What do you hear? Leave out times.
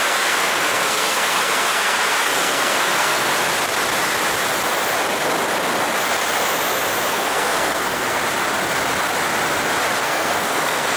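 Freefall wind rushing over a skydiver's camera microphone: a loud, steady roar of wind noise.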